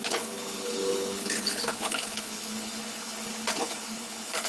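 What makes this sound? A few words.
handling noise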